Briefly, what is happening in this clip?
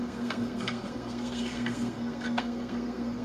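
Room tone of a meeting room's sound system: a steady low electrical hum that wavers on and off, with scattered soft clicks and rustles.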